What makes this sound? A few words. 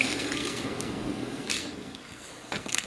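movement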